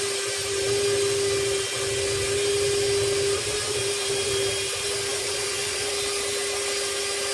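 Parkside portable metal band saw running steadily with a constant whine while its blade cuts through a rusty steel box-section beam. Near the end the motor is switched off, its pitch falls as it spins down, and it stops.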